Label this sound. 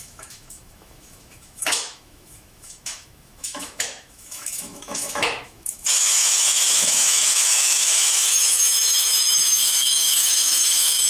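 angle grinder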